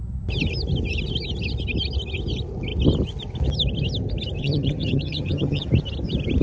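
A flock of baby chicks peeping nonstop, many short high chirps overlapping, starting about half a second in. Underneath runs a low rumble with a few thumps.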